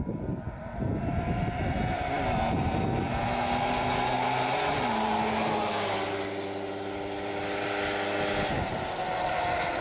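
Yamaha Blaster's single-cylinder two-stroke engine running hard on a flyby, shifting up twice as it approaches. Its pitch drops as it passes about five and a half seconds in, and then it recedes. It is pretty loud, and the owner thinks the bearings in it are shot.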